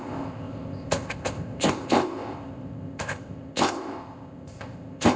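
Impact wrench blipped in about ten short rattling bursts on a strut's top nut, breaking the nut loose while the coil spring is still under tension.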